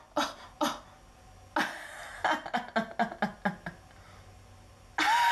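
A woman's laughter: a few short clipped 'oh' laughs at the start, then a genuine burst of rapid ha-ha pulses, about six a second, lasting around two seconds. Near the end comes a loud, high, breathy squeal of laughter.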